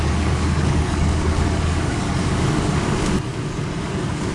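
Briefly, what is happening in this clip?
Car engine and road noise heard from inside the cabin while driving: a steady rumble and hum whose pitch and level shift abruptly a few times.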